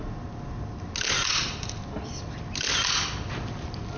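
Still-camera shutters firing twice, about a second and a half apart, each time as a quick double click.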